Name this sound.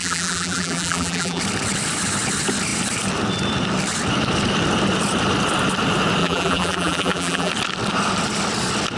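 car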